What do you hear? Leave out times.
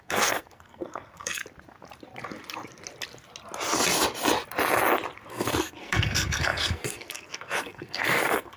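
Two people eating instant noodles: wet slurps and chewing in irregular bursts, with forks scraping on the plates.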